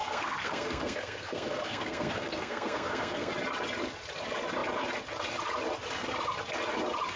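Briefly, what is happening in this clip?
Tap water pouring steadily from a standpipe into a metal basin, with splashing and sloshing as a wet sari is washed and lifted in it.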